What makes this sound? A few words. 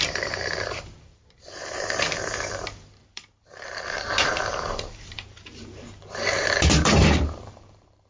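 breathing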